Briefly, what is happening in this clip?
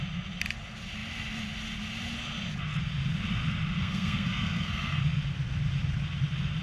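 2001 Honda Accord driving slowly, heard from a camera held outside the driver's window: engine and road noise with wind on the microphone.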